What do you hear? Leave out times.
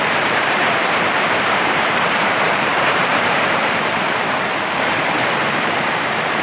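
Small rocky jungle stream cascading over boulders, a steady, unbroken rush of water.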